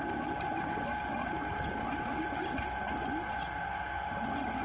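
12V DC solar water pump running with a steady high whine, over gurgling, splashing water.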